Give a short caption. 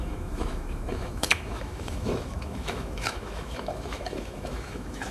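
Rottweilers chewing pieces of raw jicama: irregular crisp crunches.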